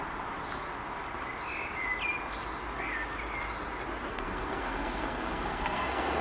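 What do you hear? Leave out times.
Outdoor ambience of steady distant traffic noise.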